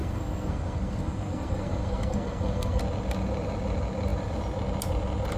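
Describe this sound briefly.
Huina remote-control excavator's electric motors and gearing running with a steady whine and low hum.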